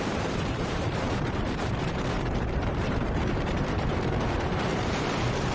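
Storm wind buffeting the phone's microphone in a steady, heavy rush, over heavy sea surf breaking on the rocks below.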